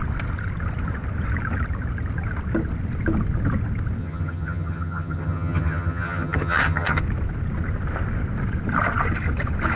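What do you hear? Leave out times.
Wind on the microphone and water around a small boat, with scattered splashes and rustles as wet cottonii seaweed is hauled from the sea and piled aboard.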